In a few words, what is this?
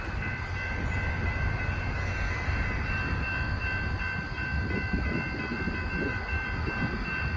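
crossing bell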